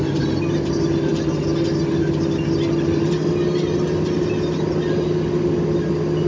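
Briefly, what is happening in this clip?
Steady hum of a running fan motor, holding one pitch throughout.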